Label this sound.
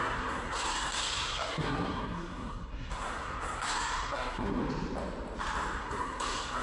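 table tennis ball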